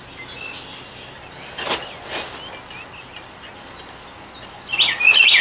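A songbird singing a quick run of chirping notes, loud, starting about four and a half seconds in. Before that only faint outdoor background, with two soft knocks around one and a half seconds in.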